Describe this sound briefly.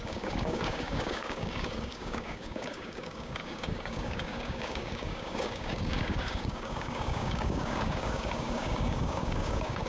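Mountain bike riding over a dirt singletrack trail, with frequent clicks and rattles from the tyres and bike over the ground.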